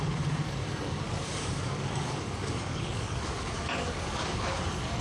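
Steady low rumbling background noise, with one sharp knock about four seconds in.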